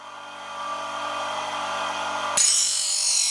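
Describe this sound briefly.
Spinning grinding wheel with a steady motor hum, a steel knife blade held against it and ground with a hiss. The sound changes abruptly several times.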